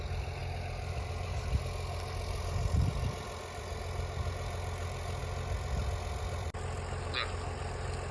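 An engine running steadily, a low even hum, with a brief bump about two and a half seconds in.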